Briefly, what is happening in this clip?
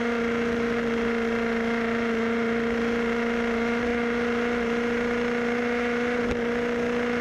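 HPI Baja 5B SS's small two-stroke petrol engine running at a steady high pitch.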